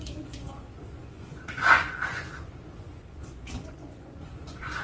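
Potato pieces dropped by hand into a pot of broth, plopping into the liquid a few times, the loudest plop about two seconds in.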